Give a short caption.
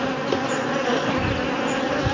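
Honeybees buzzing in an open hive: a steady hum of many worker bees over the frames.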